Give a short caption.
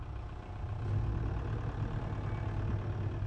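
Ford Mustang V8 engines idling with a steady low rumble, a Shelby GT500 among them creeping off at low speed.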